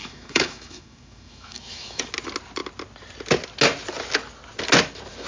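Hard plastic VHS clamshell case being handled: a few sharp clicks and knocks, two close together about three seconds in and another about four and a half seconds in.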